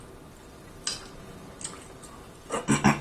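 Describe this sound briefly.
Close-up mouth sounds of eating chicken wings: sparse wet lip smacks and sucking on a wing bone.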